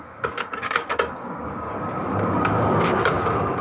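Sharp plastic clicks and knocks, then a longer scraping rattle that swells and fades, as the paper tray and casing parts of an Epson L3110 inkjet printer are worked loose by hand.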